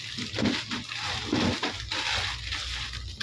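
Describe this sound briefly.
A cardboard box being rummaged through by hand as tackle is pulled out of it: a string of irregular crackles, crunches and scrapes.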